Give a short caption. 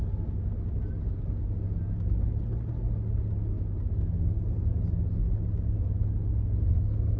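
Classic car running at low speed, heard from inside its cabin: a steady low engine hum with road noise.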